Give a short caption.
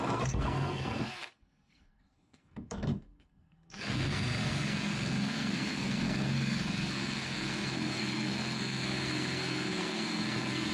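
DeWalt 18-volt cordless drill with a step drill bit boring out and widening holes in a metal seat rail and harness bracket.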